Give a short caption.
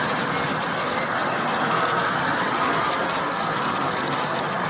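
Steady rushing outdoor ambience of a busy market square, with faint voices.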